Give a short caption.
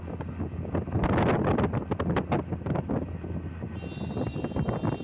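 Wind buffeting the microphone on a moving road vehicle, with gusty swells over the low steady hum of its engine.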